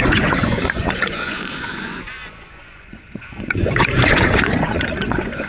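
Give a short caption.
Scuba diver's regulator breathing underwater.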